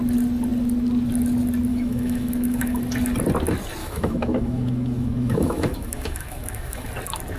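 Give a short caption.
Electric trolling motor humming steadily at one pitch.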